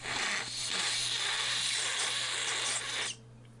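A person's harsh, rasping coughing fit, about three seconds long, that stops suddenly.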